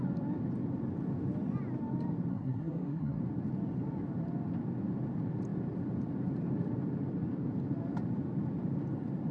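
Steady cabin noise inside an Airbus A330-300 on final approach: the engines and the air rushing past the fuselage make an even low rumble.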